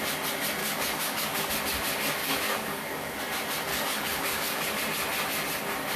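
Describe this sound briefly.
Electric dog clippers with a #5 blade running with a steady hum. A fine rasp rises and falls as the blade passes through the coat, easing off briefly between passes several times.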